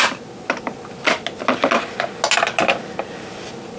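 Sharp clicks and taps of plastic watercolour palette cases being closed and handled on a wooden tabletop, about a dozen in quick succession, stopping a little over two and a half seconds in.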